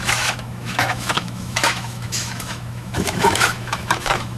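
Carded Hot Wheels die-cast cars being handled: the cardboard-and-plastic blister packs rustle and click against each other in short irregular bursts, over a steady low hum.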